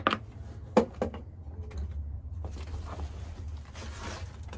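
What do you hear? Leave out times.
Edge of a hornstone biface being ground with a hand-held abrading stone.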